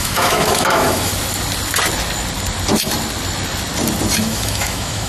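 Metal tongs clinking against a stainless steel pan and grill grates as cooked crab legs are lifted off the grill: a short clatter about half a second in, then a few single clinks, over a steady low hum.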